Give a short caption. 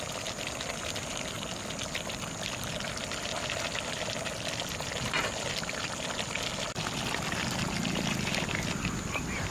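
Mutton curry simmering and sizzling in an aluminium pot over a wood fire, a steady bubbling hiss with scattered light clicks.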